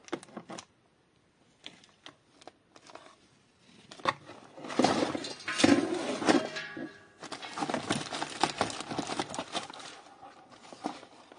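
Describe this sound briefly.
Cardboard box and plastic packaging being handled and opened: irregular crinkling, rustling and tearing.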